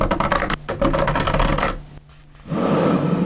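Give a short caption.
Small neodymium magnet balls clicking and snapping together as they are pressed into place by hand: a rapid, irregular run of sharp clicks.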